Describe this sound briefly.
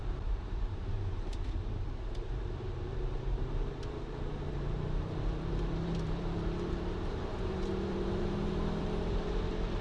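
Volvo S60 R's turbocharged 2.5-litre inline-five heard from inside the cabin at Autobahn speed, under steady tyre and wind noise.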